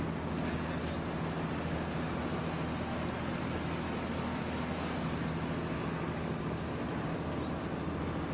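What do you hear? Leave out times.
Engine of a wooden river tour boat running steadily under way, a constant low hum with a broad rush of noise around it.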